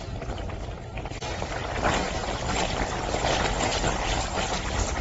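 Silicone spatula stirring and scraping thick pea paste around a pan as it cooks down, the wet paste squelching with many small pops and crackles. It gets louder after about a second and a half.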